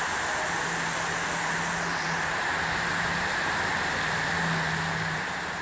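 Water curtain pouring down in a loud, steady rush of falling, splashing water, fading out near the end.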